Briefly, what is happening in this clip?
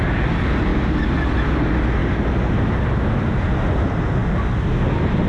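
Steady rumble of a moving double-decker bus with traffic noise, mixed with wind on the microphone.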